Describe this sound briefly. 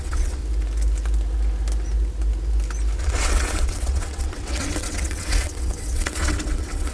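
Sulcata tortoise biting and chewing soft papaya, with scattered wet, crackling bites and sharp beak clicks.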